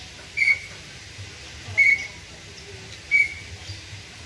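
A bird calling: a short, high whistled note repeated about every second and a half, over a low steady rumble.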